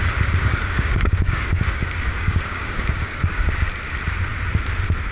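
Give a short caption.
Wind buffeting the camera's microphone with an irregular low rumble, over the hiss of skis sliding on packed snow during a downhill run.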